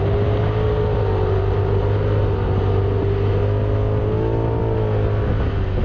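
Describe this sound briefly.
Side-by-side UTV engine running under load over sand dunes, its pitch rising and falling with the throttle several times over a steady low drone.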